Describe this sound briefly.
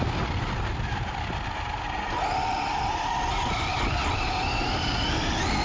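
Twin brushless electric motors of an Arrma Mojave RC desert truck whining at speed over a heavy rush of wind and grass on the onboard microphone.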